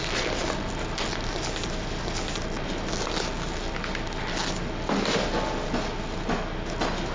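Plastic crinkling and rustling with scattered small clicks as vacuum-packed meat cuts are handled and packed into a plastic-lined box. A louder rustle comes about four and a half seconds in, over a steady low hum.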